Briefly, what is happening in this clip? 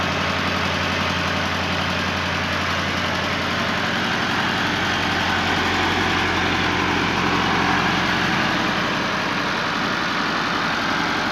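Massey Ferguson 265 tractor's diesel engine running steadily after a self-start, with the throttle opened a little.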